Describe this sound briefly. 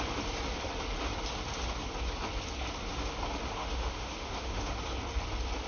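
Light rain falling steadily: an even patter with scattered single drop ticks, over a steady low rumble.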